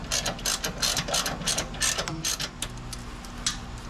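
Ratchet wrench clicking in quick, irregular runs of several clicks a second as the bolt of a cable clamp on the frame is tightened; the clicking stops shortly before the end.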